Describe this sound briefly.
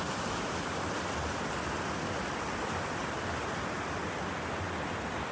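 Rushing water of a small waterfall cascading over rocks, a steady full hiss.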